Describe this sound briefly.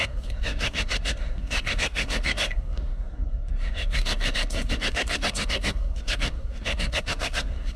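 Small folding hand saw cutting through wood in quick, even strokes.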